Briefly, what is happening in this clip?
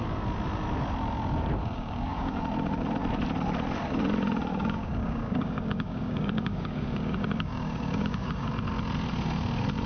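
Dirt bike engine running under load, its revs rising and falling as the throttle is worked.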